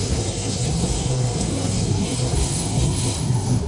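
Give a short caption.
Interior running noise of an MTR K-Train.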